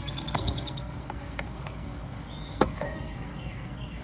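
A kitchen knife knocking a few times against a plastic cutting board while nectarines are cut around the pit. The sharpest knock comes nearly three seconds in.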